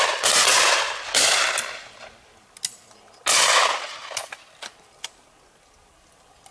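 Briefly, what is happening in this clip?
Shotguns firing at clay pigeons from several pegs at once.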